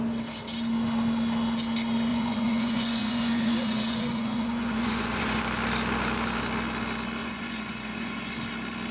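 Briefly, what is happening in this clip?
Farm tractor engine and machinery running steadily, with a constant hum.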